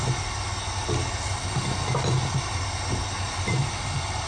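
Water at a rolling boil in a stainless steel pan on a gas hob at full flame: a steady hiss with irregular low bubbling, and one louder bubble about two seconds in.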